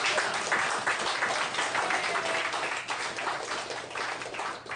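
A small audience applauding, the clapping dying away gradually.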